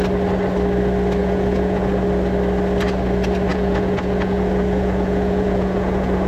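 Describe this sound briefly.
Skid steer's diesel engine idling steadily, a constant hum with a low rumble. A couple of light knocks are heard.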